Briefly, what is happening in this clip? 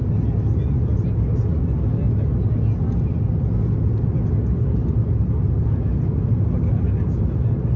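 Steady low roar inside the cabin of an Airbus A330-900neo on final approach with its flaps extended: the noise of the engines and rushing air heard through the fuselage.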